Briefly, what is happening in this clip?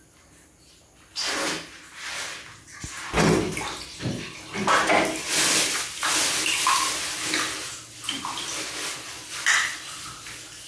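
Water splashing and sloshing in a plastic bucket as a baby monkey bathing in it moves about. The splashes come and go.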